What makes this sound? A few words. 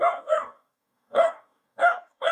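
dog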